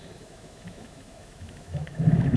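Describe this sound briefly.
A scuba diver's breathing heard underwater.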